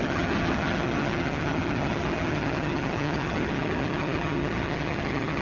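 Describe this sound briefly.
Heavy diesel engines of a motor grader and a road roller running steadily at work, a loud continuous rumble with no letup.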